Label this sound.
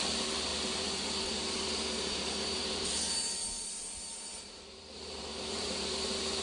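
table saw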